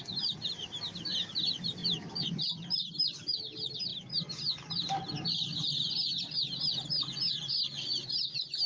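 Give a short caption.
A brood of Đông Tảo chicks peeping all together.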